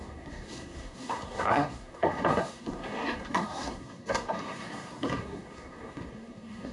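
Metal baking trays clattering and scraping as loaded sheets of bread are handled between a wood-fired oven and the bread racks, with irregular knocks, the loudest about two seconds in.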